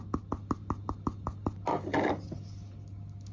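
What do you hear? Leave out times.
Handled metal mesh sieve of flour being shaken and tapped over a glass mixing bowl: a fast, faint ticking.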